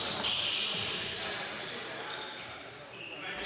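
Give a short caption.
Basketball game in a gymnasium: a ball dribbling and bouncing on the hardwood floor, with players calling out and the sound echoing around the hall.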